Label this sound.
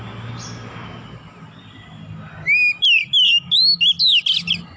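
magpie-robin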